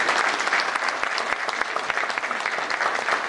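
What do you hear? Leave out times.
Audience applauding.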